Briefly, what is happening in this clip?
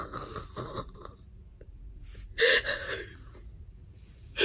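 A woman's wordless vocal sounds.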